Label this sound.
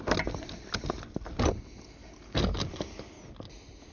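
awning bracket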